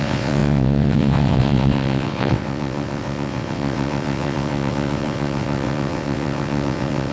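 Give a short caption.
Beko WTK104121W front-loading washing machine turning its drum with a steady motor hum while it tries to balance a bedding load before its 1200 rpm final spin.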